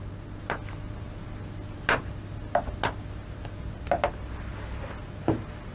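A string of small, sharp clicks and taps, about eight of them, the loudest about two seconds in: small ring boxes being opened and handled.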